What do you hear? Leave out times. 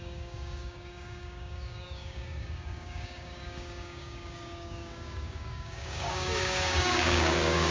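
Goblin 570 Sport electric RC helicopter flying.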